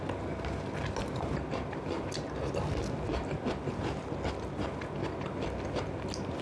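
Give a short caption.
A person biting and chewing spicy sauce-coated fried chicken, with many short clicks and crunches of eating throughout.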